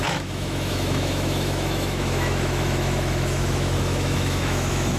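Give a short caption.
John Deere 310A backhoe's engine running steadily while the bucket digs out a stump.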